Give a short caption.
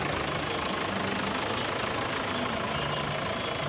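Engine of a vintage blue Fordson tractor running steadily as it drives slowly past at close range.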